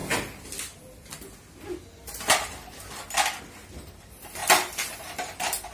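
Light, scattered clicks and knocks of tools and metal parts being handled, about five spread over several seconds.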